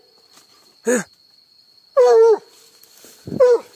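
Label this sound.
dog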